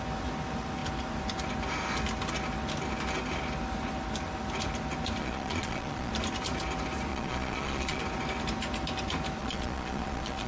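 A 15,000 RPM SCSI hard drive seeking in irregular rapid clicks and ticks as the SGI Indy boots from it, over a steady whine and machine hum. The clicking is busiest in the second half.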